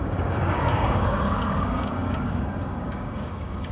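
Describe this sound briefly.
A car passing on the road.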